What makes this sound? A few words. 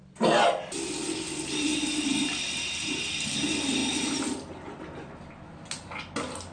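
faucet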